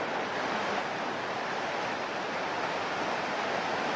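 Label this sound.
flowing water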